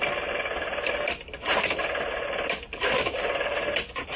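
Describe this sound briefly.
A rotary telephone dial is turned and spins back again and again, clicking and whirring.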